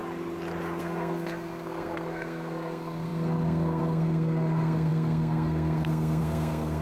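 Aircraft flying overhead: a steady engine drone that grows louder about three and a half seconds in, with a brief rush of hiss near the end.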